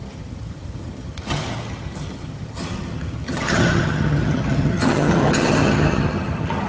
TFR, Rijeka, big-crane
Big crane (5000Kp, 20m of height)in operation.Natural reverb of big space width: 20m; Height:15m; Long: 150m;
recording setup: M/S, (Sony stereo condenser via Sony MD @ 44100KHz 16Bit